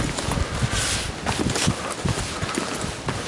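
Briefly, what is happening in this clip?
Footsteps walking down a dirt trail scattered with leaves and small stones, in irregular crunching steps.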